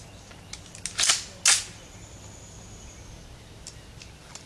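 An AR-15 rifle's action being cycled by hand in a dry function check. A few light metallic clicks are followed, about a second in, by two loud metallic clacks about half a second apart, then more light clicks.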